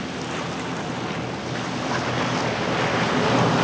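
Triple Mercury outboard engines on a Nor-Tech 34 center console running at speed, a steady low drone that grows louder from about halfway through as the boat comes closer, over surf, hull spray and wind on the microphone.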